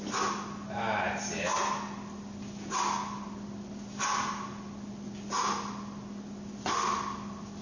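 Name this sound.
hopping person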